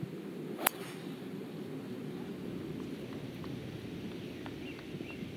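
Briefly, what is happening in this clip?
A golf club striking the ball on a long fairway shot.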